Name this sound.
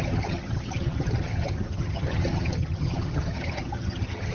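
kayak paddling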